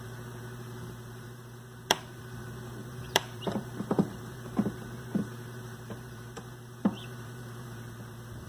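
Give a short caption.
Steady hum of an egg incubator, with irregular sharp taps and clicks from guinea keets hatching among the eggs, some of them in quick clusters.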